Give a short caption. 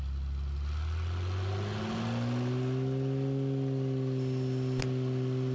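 Piper Cherokee Six's six-cylinder Lycoming engine and propeller going up to full takeoff power.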